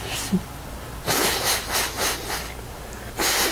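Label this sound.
breathing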